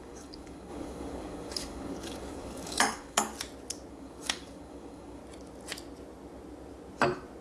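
Eating utensils clicking and clinking against a bowl and each other: about nine short, sharp clicks scattered over several seconds, the loudest near the middle and near the end, over a steady low hum.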